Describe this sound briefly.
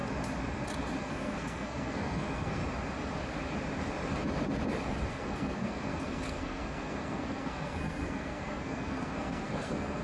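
Running noise of a Taiwan Railways local commuter train, heard from inside the carriage: a steady rumble of wheels on rail with faint scattered clicks.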